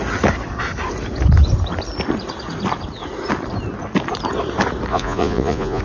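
Dogs and people walking on a dirt path through long grass: scattered footsteps and rustling, with a dull thump a little under one and a half seconds in. Faint bird chirps sound in the middle.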